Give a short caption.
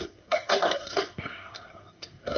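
Metal spoon scraping and clinking against a thin gold-coloured aluminium ramen pot as the last broth is scooped out, in irregular clinks and scrapes.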